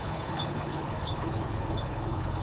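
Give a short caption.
Engine and road noise of a heavy vehicle heard from inside its cab while driving.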